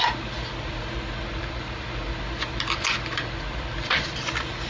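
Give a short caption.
Small cosmetics packaging being opened and handled: scattered light clicks, taps and rustles of a lipstick box and tube, with a few sharper clicks, over a low steady room hum.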